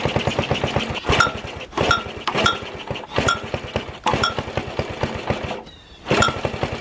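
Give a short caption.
Old Briggs & Stratton single-cylinder engine starting up and running unevenly.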